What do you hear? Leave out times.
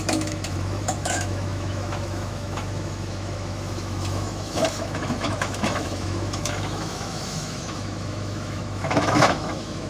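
Backhoe loader's diesel engine running with a steady low hum, with occasional sharp clatters of soil and stones as its bucket digs.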